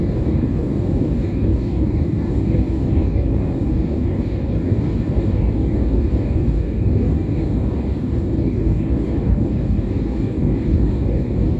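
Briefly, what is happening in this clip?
Volaris Airbus A320-family airliner landing: a steady low rumble with a few faint steady tones above it, unchanging in level.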